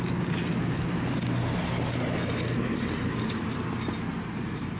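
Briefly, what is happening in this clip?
A steady low engine hum runs throughout, with faint scrapes and clicks from a hand digger working in soil and grass roots.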